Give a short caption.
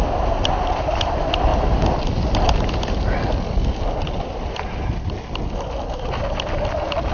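Mountain bike rolling fast over a dirt and gravel trail, with wind rushing over the microphone and scattered clicks and rattles from the bike.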